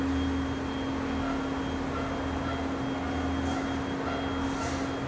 eisenhüttenstadt - friedrich-wolf-theater: renovierungsarbeiten
21 September 2009